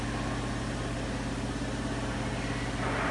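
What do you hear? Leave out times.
Colliery winding engine running in its engine house: a steady low mechanical hum.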